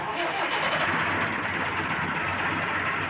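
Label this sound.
tractor engine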